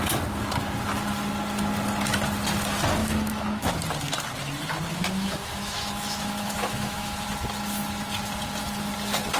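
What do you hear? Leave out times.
Freightliner M2106 diesel engine held at raised revs, its pitch dropping and climbing again several times as it drives the hydraulics of the Heil Durapack 5000 rear loader's packer through its cycle, with a few metal clanks.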